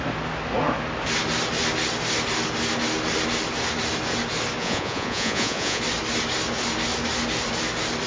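Hand-sanding a thin wood lamination strip with a sanding block, in quick even back-and-forth strokes that begin about a second in, over a steady low hum.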